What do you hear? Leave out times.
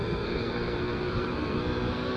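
Small motorcycle's engine running under way.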